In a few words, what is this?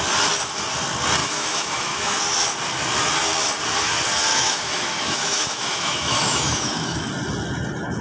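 machine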